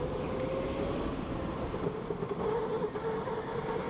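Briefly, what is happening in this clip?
Electric go-kart motor whining, its pitch rising and falling with speed through the corners.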